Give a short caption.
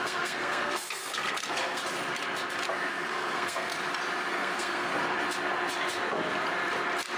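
Shankboard cementing machine on an insole assembly line running steadily: a constant mechanical hum with frequent light clicks and clatter.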